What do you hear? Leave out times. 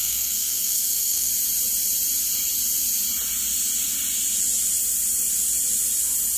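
Iwata CM-SB airbrush spraying.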